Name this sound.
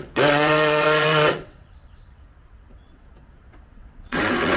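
drill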